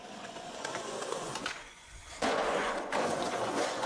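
Skateboard ollie down a nine-stair set. The wheels roll on concrete, the tail pops sharply about one and a half seconds in, and after a short quiet moment in the air a loud landing slap comes about two and a half seconds in. The wheels then roll away.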